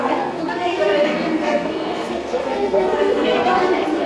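Chatter of several people talking at once, overlapping voices in a large, reverberant room.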